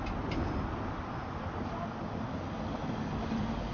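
Volkswagen van driving past on a road, with steady engine and tyre noise.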